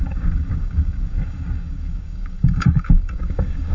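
Wind buffeting the camera microphone as an uneven low rumble, with a quick cluster of three or four knocks a little under three seconds in.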